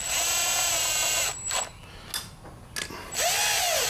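Cordless impact wrench running in the end-plate bolts of a rotary vane aerator: two whining runs with a short pause and a couple of clicks between them. The bolts are being snugged in a crossing order, like lug nuts on a tire.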